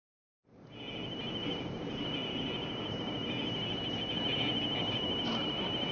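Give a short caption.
Radio static: a hiss with a steady, slightly wavering high whistle.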